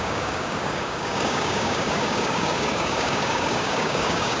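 Mountain creek running with snowmelt runoff: a steady rush of water.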